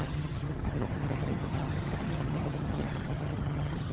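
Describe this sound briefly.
Wind buffeting the microphone of a camera carried by a skier moving downhill, a steady low roar, with the hiss of skis on packed snow.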